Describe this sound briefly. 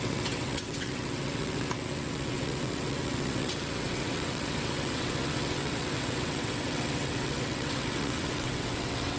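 Air-powered vacuum lifter's pneumatic system running: a steady mechanical hum with a constant hiss of air.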